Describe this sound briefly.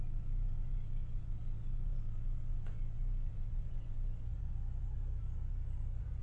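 Narrowboat's diesel engine idling, a steady low drone.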